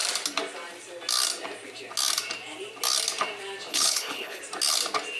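Ratcheting wrench clicking in short bursts, about once a second, as it turns the forcing screw of a Pitman arm puller that is pressing a bushing out of a trailing arm.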